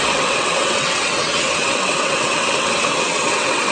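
Hot-air multi-styler with an air-curling barrel attachment running, a steady whoosh of its fan blowing air at a constant level.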